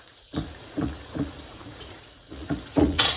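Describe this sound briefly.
Shrimp pastelitos frying in a skillet of hot oil: a steady sizzle with small crackles.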